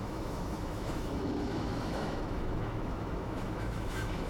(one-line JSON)
{"title": "porto, r. de passos manuel - maus habitos, roof", "date": "2010-10-11 17:45:00", "description": "maus habitos, location of the futureplaces festival, roof terrace, preparations, ventilation", "latitude": "41.15", "longitude": "-8.61", "altitude": "100", "timezone": "Europe/Lisbon"}